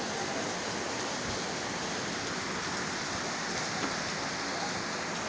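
Heavy rain falling on a paved alley and running off the rooftops, a steady hiss.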